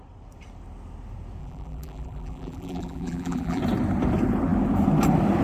Sound effects > Vehicles
final bus 31
bus, hervanta